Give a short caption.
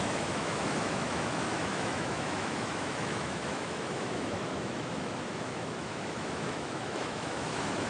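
Ocean surf breaking on a beach.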